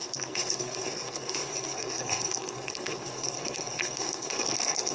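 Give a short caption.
Underwater ambience through a camera housing.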